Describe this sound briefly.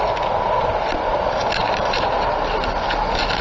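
Large-scale garden railway train running along the track as it approaches.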